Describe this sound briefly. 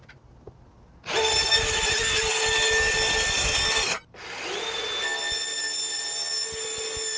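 Compact cordless circular saw cutting thin plywood sheet, its motor whining with a steady tone. It makes several short runs.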